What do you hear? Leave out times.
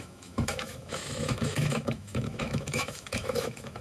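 Screwdriver prying at the plastic latches of a desktop optical drive's sheet-metal case, with the drive handled on a tabletop: irregular sharp clicks and knocks, with short lulls between bursts.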